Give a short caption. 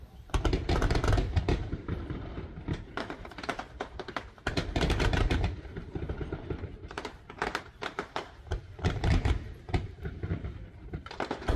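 Aerial firework shells bursting.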